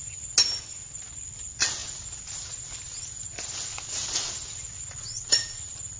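A steady, high-pitched insect drone, likely crickets or cicadas, runs underneath. Three sharp clicks or knocks stand out, the first two close together and the third a few seconds later.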